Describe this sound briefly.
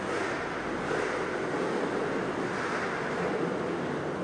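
Steady road traffic noise, loud and even.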